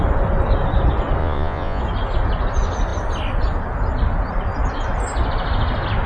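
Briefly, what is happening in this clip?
Small birds chirping repeatedly over a steady outdoor background noise that carries a strong low rumble.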